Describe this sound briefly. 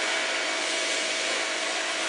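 Sandblast cabinet running: a steady hiss of air and abrasive blasting a small steel tractor part, with a steady hum underneath.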